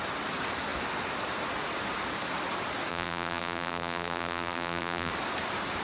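Steady rush of running water from a creek.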